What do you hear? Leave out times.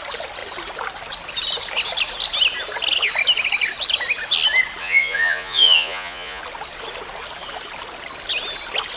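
Newly hatched great tit chicks cheeping in the nest box.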